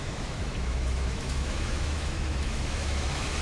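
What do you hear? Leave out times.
Road traffic: a vehicle passing with a low rumble.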